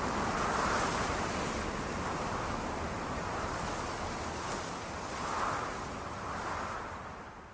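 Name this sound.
ambient noise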